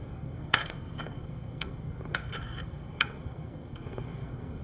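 Metal spoon spreading sauce over cauliflower crusts on a metal baking sheet, giving about five light clicks and taps against the pan, the sharpest about half a second in, over a steady low hum.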